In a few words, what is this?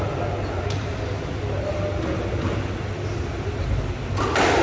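squash ball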